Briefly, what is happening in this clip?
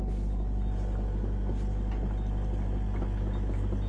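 Mini excavator's diesel engine running steadily.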